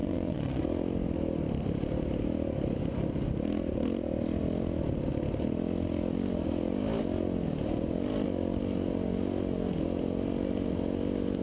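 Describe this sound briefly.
Dirt bike engine running hard along a sandy trail, its pitch rising and falling as the throttle opens and closes, over a steady low rush of wind on the microphone.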